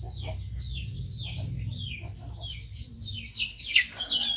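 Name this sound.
animal calls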